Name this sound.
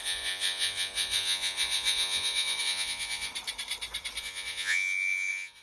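steam locomotive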